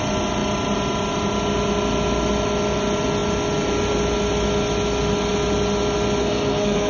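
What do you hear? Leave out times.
Hydraulic metal-chip briquetting press running under load as its ram compresses metal chips: a steady hum with a constant whine.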